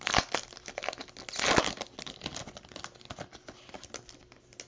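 Foil wrapper of a Finest baseball card pack being torn open and crinkled, loudest in the first two seconds, then dying down to a few faint crinkles.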